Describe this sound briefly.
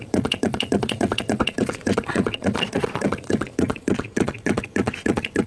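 Homemade brass-cylinder flame licker (vacuum) engine running, with a fast, even ticking beat.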